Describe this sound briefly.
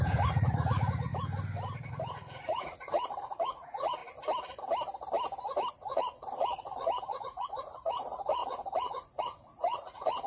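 White-breasted waterhen (ruak-ruak) calls.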